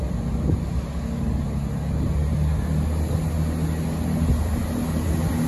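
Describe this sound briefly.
GWR Turbo diesel multiple unit running past close by and on down the line: a low diesel engine drone with wheel-and-rail hiss.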